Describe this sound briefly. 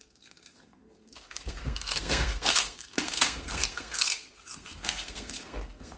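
Shiba Inu biting and chewing a hard dried chew treat held in a hand, with irregular sharp crunches and tearing sounds, plus a plastic bag crinkling.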